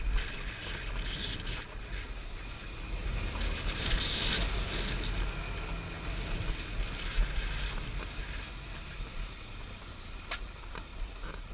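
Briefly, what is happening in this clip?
Honda XR250 Tornado dirt bike riding along, its single-cylinder four-stroke engine running steadily under wind and road noise, swelling in level a couple of times.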